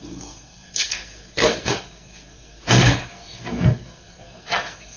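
Kitchen handling sounds as salt is spooned into a pressure cooker: about six short knocks and clacks of a spoon and spice containers, the loudest a dull knock about three seconds in.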